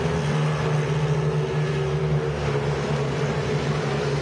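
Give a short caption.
Speedway motorcycles, 500 cc single-cylinder methanol engines, racing as a pack at high revs with a steady loud engine note.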